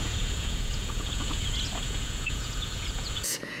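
Outdoor field ambience: a steady low rumble with a few faint, scattered bird chirps. A click about three and a half seconds in, after which the rumble drops away.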